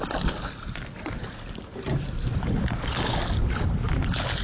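A hooked mulloway splashing at the surface beside the boat as it is netted: irregular splashes that grow louder toward the end. Wind rumbles on the microphone underneath.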